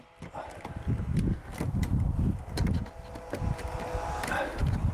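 Cordless drill driving a screw through the base of an outdoor bulkhead light: a steady motor whine that stops near the end, over a low rumble.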